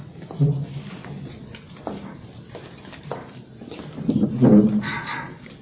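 Room noise of scattered knocks and clicks, with brief indistinct voice-like sounds about half a second in and louder ones around four and a half seconds in.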